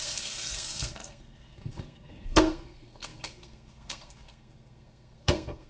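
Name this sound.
kitchen faucet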